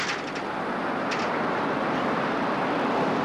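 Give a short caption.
Steady street traffic noise.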